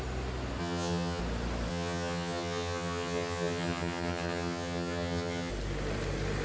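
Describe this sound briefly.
Diesel engines of heavily loaded trucks running as they pass close by.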